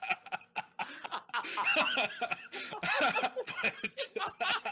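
Men laughing hard in repeated short bursts.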